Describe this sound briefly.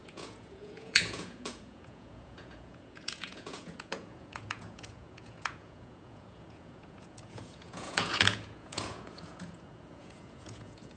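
Hands handling stitched leather wallet pieces, with scissors trimming the stitching thread: scattered short clicks and soft rustles.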